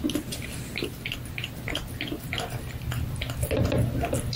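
A cat crunching dry kibble from a bowl: faint small irregular crunches a few times a second, with a louder cluster near the end.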